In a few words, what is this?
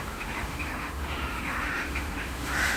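birds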